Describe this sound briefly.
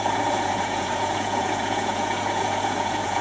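Washing machine mid-cycle.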